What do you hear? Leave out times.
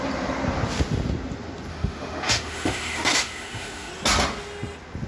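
Ambulance stretcher being wheeled up and loaded into the back of an ambulance: a series of sharp clunks and clicks from the cot's frame and latches.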